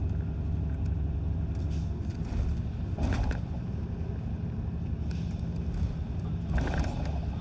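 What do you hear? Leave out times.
Inside a bus coming down a steep, winding mountain road: a steady low rumble of engine and road noise, with the engine's pitch gently rising and falling.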